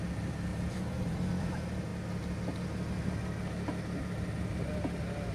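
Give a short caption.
Jeep Wrangler engine running steadily at low revs while crawling over slickrock.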